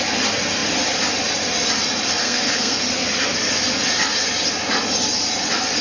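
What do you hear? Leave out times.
LMS Princess Coronation class Pacific steam locomotive 6233 'Duchess of Sutherland' hissing steam from its cylinder drain cocks as it moves slowly alongside the platform.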